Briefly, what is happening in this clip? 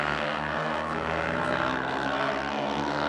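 A drag-racing engine idling.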